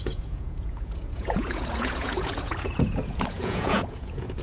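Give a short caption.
Wooden canoe paddle dipping and pulling through calm water.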